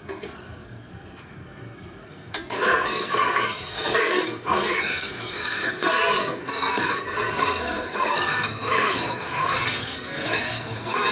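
Steel spatula scraping and stirring around a metal kadhai, spreading oil across the pan. It starts about two seconds in with a sharp clink, then continues as irregular rough scraping strokes.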